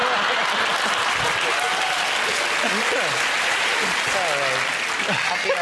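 Studio audience applauding and laughing, holding steady throughout, with a few voices laughing over it.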